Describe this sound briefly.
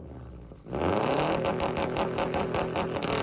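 Subaru Forester with a swapped-in Forester XT turbocharged flat-four, heard at the exhaust while it is revved in place.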